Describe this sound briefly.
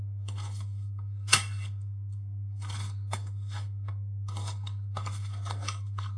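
Yoghurt being scraped out of its pot with a spoon or spatula into a Thermomix mixing bowl: a string of short, uneven scrapes and dabs.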